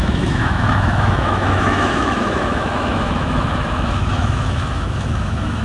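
Steady low outdoor rumble, with a hiss that swells about half a second in and slowly eases.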